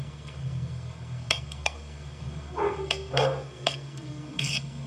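Spoon and fork clinking and scraping against a plate: several light clicks, with a longer scrape about three seconds in, over a steady low hum.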